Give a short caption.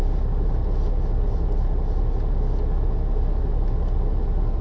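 Semi-truck diesel engine idling steadily, a low rumble heard inside the cab.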